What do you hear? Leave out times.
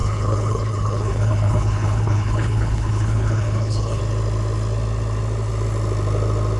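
Diesel engine of heavy earthmoving machinery running steadily with a deep hum.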